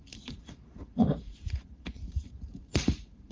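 Hard plastic toy parts being handled, with one sharp click about two and a half seconds in as a plastic claw arm snaps into place in the action figure's claw pack.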